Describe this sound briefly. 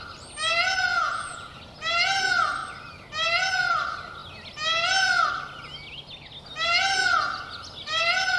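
Indian peafowl (peacock) calling over and over.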